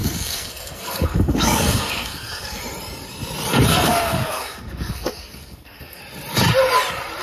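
Electric RC monster truck running across grass, its motor and tyres making a steady rough noise, with a loud knock about three and a half seconds in as it hits the ramp and goes airborne, and smaller knocks and thuds as it bounces.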